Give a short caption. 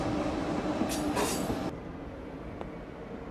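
Deutsche Bahn ICE high-speed trains rolling past at a station, with wheel squeal and sharp clacks of wheels over rail joints.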